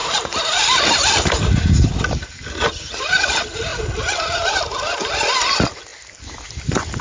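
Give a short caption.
Electric RC rock crawlers driving in stop-start bursts over loose rock, their motors and gears whirring, with tyres and chassis scraping and knocking on the stones.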